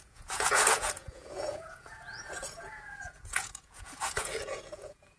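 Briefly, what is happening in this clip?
A perforated metal skimmer scraping in an iron kadai as fried dried red chillies and whole spices are lifted out and tipped onto a steel plate. The scraping and rustling come in several short bursts.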